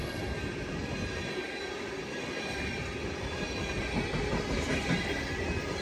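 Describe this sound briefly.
Freight train of tank cars rolling steadily past a grade crossing: loud, continuous wheel-on-rail noise with a steady high-pitched squeal from the wheels.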